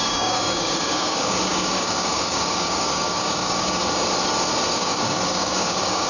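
Steady whirring hiss of industrial process machinery with a low hum beneath it. Two faint high whistling tones stop a little under one and a half seconds in.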